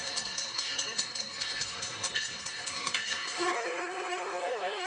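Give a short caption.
Steam locomotive whistle.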